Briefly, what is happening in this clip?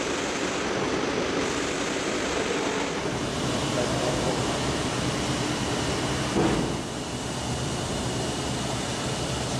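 NAVONA shopping-bag square-bottom folding and gluing machine running with a steady mechanical noise.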